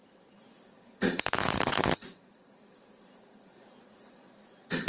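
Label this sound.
welder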